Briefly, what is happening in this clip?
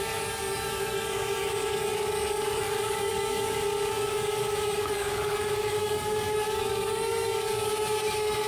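DJI Spark mini quadcopter flying, its propellers making a steady high hum that grows gradually louder.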